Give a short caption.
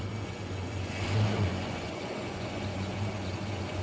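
A 1950 Chevrolet 3100 pickup's 216 straight-six engine running after an oil change, with fresh oil in the crankcase.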